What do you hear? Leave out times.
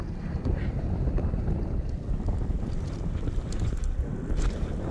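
Wind buffeting a chest-mounted microphone over the rumble of a mountain bike riding a trail, with frequent knocks and rattles from the bike over bumps.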